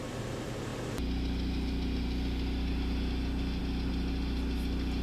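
A loud, steady low machine hum starts abruptly about a second in and holds at an even pitch, over faint low background noise before it.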